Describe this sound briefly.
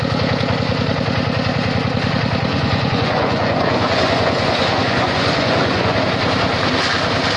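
Engine of a small concrete mixer truck running steadily while its drum turns and discharges concrete.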